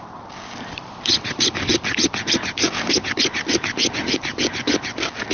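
Solognac Sika 100 stainless knife scraping down a stick of fatwood in quick, short, even strokes, about five a second, starting about a second in, shaving fine fatwood scrapings onto birch bark.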